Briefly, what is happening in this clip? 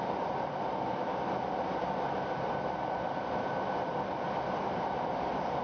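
Hokushin Kyuko commuter train running at speed through a tunnel, heard from inside the rear cab: a loud, steady rumble of wheels and running gear with a constant whine held on top.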